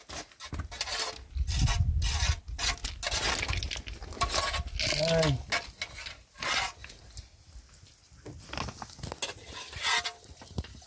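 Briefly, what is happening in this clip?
Irregular rubbing, scraping and knocking of objects being handled.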